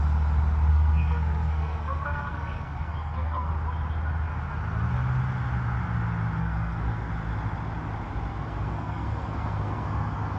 Anykščiai, Lithuania, noisy crossroads
traffic in crossroad at the bus station